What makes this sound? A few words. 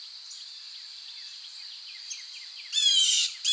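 bird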